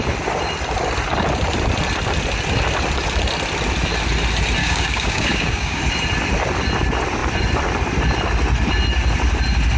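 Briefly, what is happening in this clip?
Freight train rolling past with a steady low rumble of cars on the rails.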